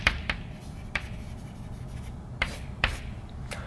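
Chalk writing on a blackboard: a quick run of small taps and scratches as letters are formed, then a few separate short chalk strokes spread over the remaining seconds.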